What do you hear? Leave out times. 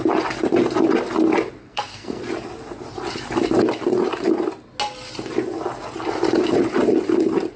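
Black spoon stirring and scraping a crumbly mix of roasted whole wheat flour and puffed gum around a large stainless-steel bowl, a gritty swishing in repeated strokes with short pauses between them.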